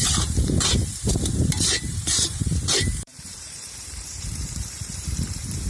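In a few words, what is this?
spatula stirring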